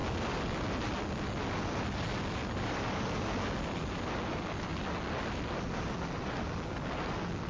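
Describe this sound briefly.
Wind rushing over a wing-mounted camera on an E-flite Cessna 150 Carbon-Z RC plane in flight, with the hum of its electric motor and propeller shifting in pitch a few times underneath.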